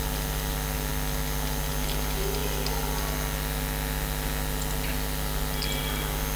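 Steady electrical mains hum with a stack of overtones. A faint thin high whine comes in near the end.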